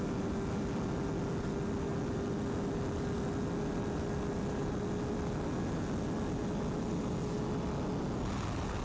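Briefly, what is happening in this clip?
Tuned Honda CBR 600F inline-four engine pulled hard through the gears.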